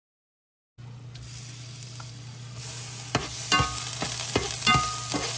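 Minced garlic sizzling in hot vegetable oil in a nonstick frying pan, starting after a second of silence and growing louder about three seconds in. A metal utensil stirring the garlic clinks and scrapes against the pan about ten times.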